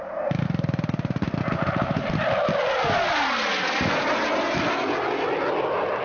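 A rapid string of pyrotechnic blasts starting about half a second in, with a few heavier booms, set off along the ground to simulate a strafing run. Under them, the jet noise of a CF-18 Hornet's twin General Electric F404 engines passes low overhead, its whine falling in pitch as the jet goes by.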